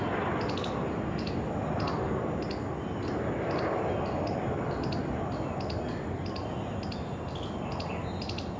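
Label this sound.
birds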